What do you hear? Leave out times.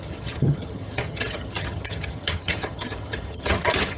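Small deck of oracle cards being shuffled and handled by hand: faint, irregular clicks and flicks of card edges.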